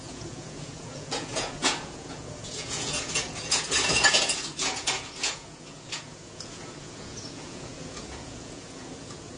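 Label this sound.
skimmer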